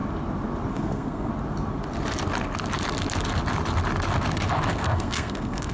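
Knife and fork cutting through the crispy coating of a breaded fried cutlet, crackling and crunching, with the paper liner under it crinkling. The crunching starts about two seconds in, and the loudest crunches come near the end.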